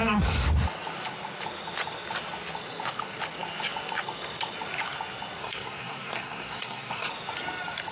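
Insects keep up a steady high-pitched drone, with scattered sharp clicks over it. The first half-second holds the end of a man's hummed "mm".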